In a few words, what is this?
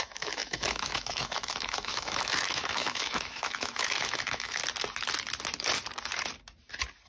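plastic packaging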